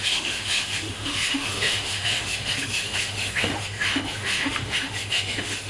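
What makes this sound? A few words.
stirring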